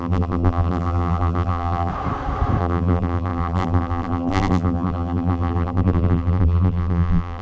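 Wind buffeting the microphone and tyre rumble as a Lectric XP fat-tire e-bike rolls along a paved street, with a faint steady hum underneath and a few light clicks.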